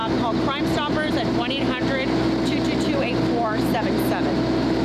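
A woman's voice speaking over a steady mechanical hum, cutting off suddenly near the end.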